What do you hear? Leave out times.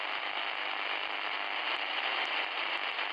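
Tecsun PL-450 portable shortwave radio tuned near 2130 kHz, giving a steady hiss of band noise with scattered crackles and no voice traffic.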